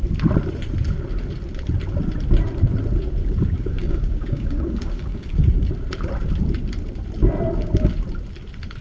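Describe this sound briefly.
Water noise heard underwater through an action-camera housing: a muffled low rumble with irregular soft thumps and scattered clicks as the camera moves through the water.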